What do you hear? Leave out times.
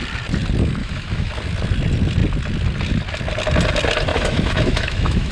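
Mountain bike riding down a rough dirt trail: a steady low rumble of tyres over the ground with scattered rattles and clicks from the bike, and wind buffeting the microphone.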